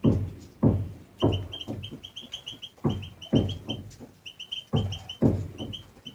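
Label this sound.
goldfinch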